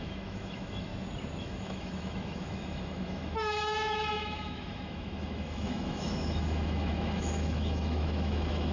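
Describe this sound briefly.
Steady low hum of a train standing at the platform.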